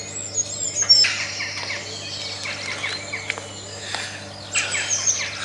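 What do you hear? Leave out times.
Small songbirds singing in several bursts of quick, high, falling chirps, with pauses between phrases. A steady low hum lies underneath.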